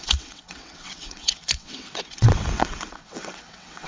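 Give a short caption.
Close handling sounds of a camp being set up: sharp snaps and clicks of twigs, a dull thud, and rustling on dry grass.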